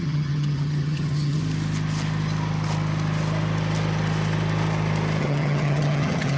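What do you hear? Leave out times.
A vehicle's engine idling.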